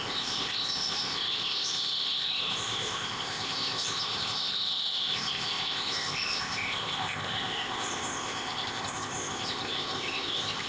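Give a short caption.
Songbirds singing in repeated short twittering phrases over a steady faint background hum.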